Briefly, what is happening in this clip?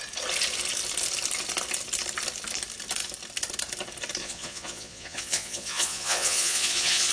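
Flour-and-egg-dredged chicken pieces frying in hot oil in a stainless steel skillet.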